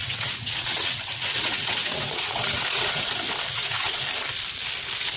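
Rice vermicelli and sliced meatballs sizzling in a wok while being stirred and tossed, a steady frying hiss with faint irregular stirring noises.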